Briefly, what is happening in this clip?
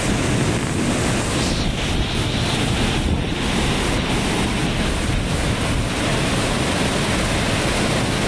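Violent storm: strong wind thrashing trees and heavy rain, heard as a loud, steady rush, with wind buffeting the microphone and adding a low rumble.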